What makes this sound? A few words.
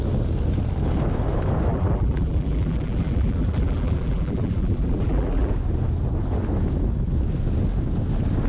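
wind noise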